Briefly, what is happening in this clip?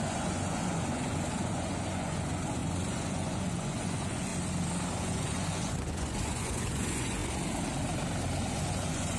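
Military transport helicopters running on the ground with their rotors turning: a loud, steady rotor and turbine noise with a low hum and a thin high whine.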